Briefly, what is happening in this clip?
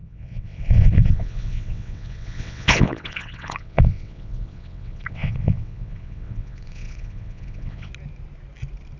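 Sea water sloshing and splashing around a camera as it is dunked below the surface.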